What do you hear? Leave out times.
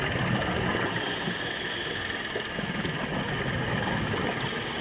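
A scuba regulator breathing underwater.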